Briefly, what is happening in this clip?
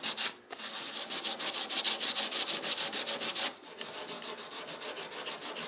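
Hand sanding with 100-grit sandpaper over an epoxy putty patch on a painted pedal harp body, levelling the filled spot.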